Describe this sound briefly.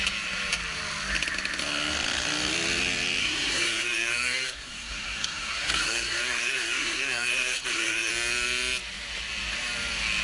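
Racing go-kart engine heard onboard at speed, its pitch rising in long sweeps under throttle and dropping sharply each time the throttle is lifted for a corner, several times over.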